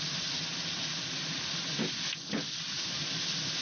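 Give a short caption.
Spiralized courgette and carrot sizzling in a hot wok, a steady frying hiss.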